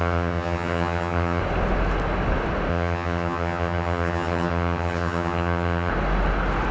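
Steady outdoor background noise: a low rumble and an even hiss, with no distinct event.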